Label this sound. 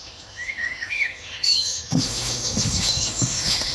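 birds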